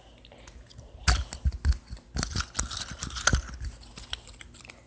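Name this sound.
handling noise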